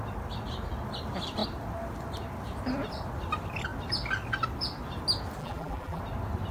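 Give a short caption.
Young chickens calling softly: scattered short clucks and chirps.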